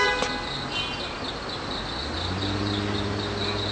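A brief, steady, high-pitched toot at the very start, then the low, steady hum of an engine that comes in about two seconds in and grows a little louder.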